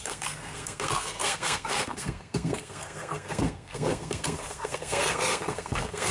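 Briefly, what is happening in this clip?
Cardboard box opened by hand: end flaps pulled and scraped, with many short knocks and rubs.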